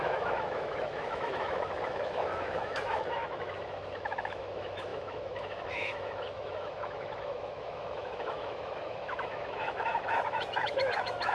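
Continuous chatter of short animal calls, clucks and chirps, which thickens into rapid runs of quick clicking calls near the end.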